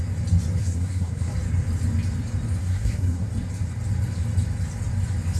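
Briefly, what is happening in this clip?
A steady low machine hum, unchanging throughout, with no other distinct sound on top.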